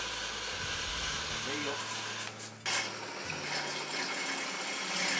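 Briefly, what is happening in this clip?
Water-wheel-driven woodturning lathe spinning a wooden bowl while a hand works its inside with a scraping rub, over a steady low hum from the lathe.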